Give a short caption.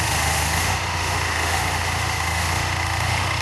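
Mahindra tractor's diesel engine running steadily as it pulls a cultivator through the soil.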